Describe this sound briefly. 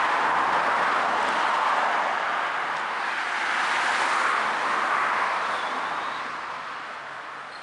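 Road traffic passing: a steady wash of tyre and engine noise from passing cars, swelling and fading as each vehicle goes by.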